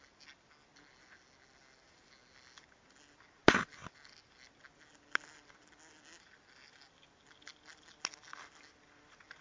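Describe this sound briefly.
Wild honeybees buzzing around an open comb.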